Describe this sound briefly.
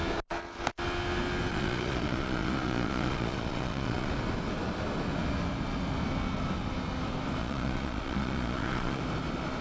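Yamaha MT-03 parallel-twin engine running at speed under heavy wind rush on the rider's microphone.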